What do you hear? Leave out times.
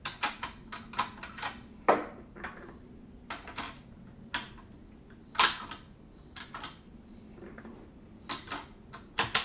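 Gunfire on a shooting range: sharp cracks at irregular intervals, about a dozen loud ones among fainter ones.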